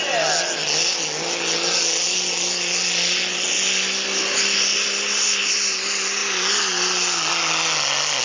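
Diesel Dodge Ram pickup's Cummins inline-six running flat out under full load while pulling a sled, its pitch holding steady and then sagging and wavering near the end.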